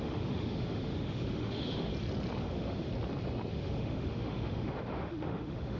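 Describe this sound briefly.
Road traffic heard from a moving vehicle: steady engine and tyre noise with wind on the microphone, and a few short high horn toots.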